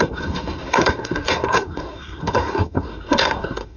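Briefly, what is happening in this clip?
Hard plastic clicking and knocking as the hatch of a 1996 Playmates Galileo shuttlecraft toy is pushed and worked shut by hand.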